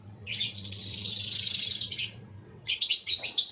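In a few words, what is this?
lovebird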